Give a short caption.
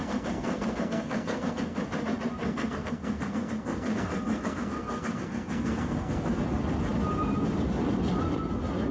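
Steam train passing close by.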